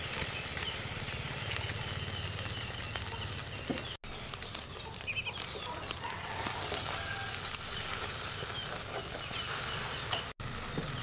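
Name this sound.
grilling chicken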